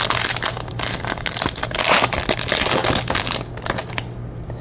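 Foil wrapper of a Panini Rookies & Stars football card pack crinkling as it is torn open and peeled off the cards. The crackling stops about three and a half seconds in.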